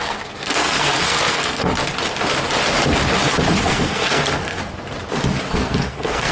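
Parcel packaging being torn open and crinkled by hand, a dense crackling rustle that eases off near the end.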